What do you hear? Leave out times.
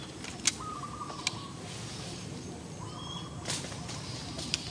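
Birds chirping.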